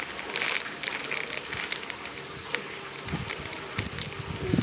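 Clear plastic wrapper crinkling and crackling in irregular clicks as a mini squishy inside it is handled and squeezed, with a short low sound near the end.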